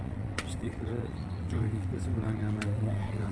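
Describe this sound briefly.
Voices talking over a steady low hum, with a few sharp clicks.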